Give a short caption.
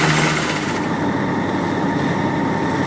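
Machinery of a water-well drilling rig running steadily with an engine hum.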